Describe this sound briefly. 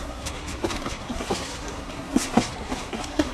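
A train running, heard from inside a wooden passenger compartment: a steady low rumble with scattered clacks and rattles from the carriage.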